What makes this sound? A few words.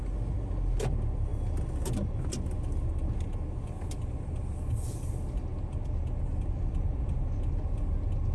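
car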